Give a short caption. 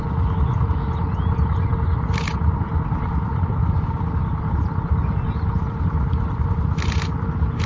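Steady drone of a small engine running at a constant speed, with an even hum over a low rumble.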